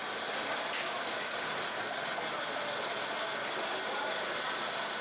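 A machine running steadily, with a continuous mechanical rattle and whirr.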